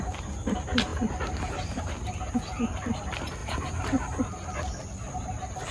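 Dogs making faint, short, low whimpering calls in little clusters of two or three, with scattered faint clicks.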